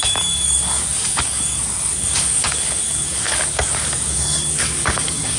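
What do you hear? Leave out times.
Insects droning steadily with a high-pitched hiss.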